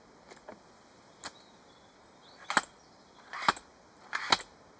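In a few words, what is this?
zipper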